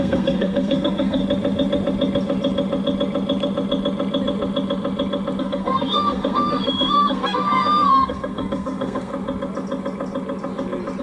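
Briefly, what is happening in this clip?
Sound module in an RC model cutter playing a simulated ship's diesel engine.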